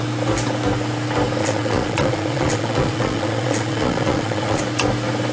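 Light, sharp clicks at uneven intervals, from a glass measuring cup and aluminium flan moulds being handled. Under them runs a steady low hum.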